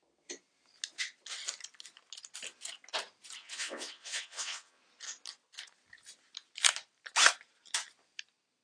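Keyless chuck of a Makita cordless drill being turned by hand to fit a 10 mm drill bit: a run of short rasping clicks, the loudest two near the end.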